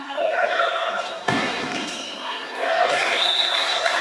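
Players' shouts echoing in a sports hall, and, about one and a half seconds in, a single sharp smack as the giant kin-ball is struck.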